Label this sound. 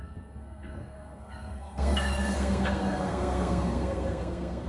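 passenger train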